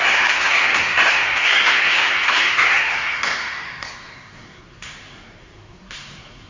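Applause that fades out over the first three or four seconds, then two sharp clicks of a table tennis ball bouncing, about a second apart.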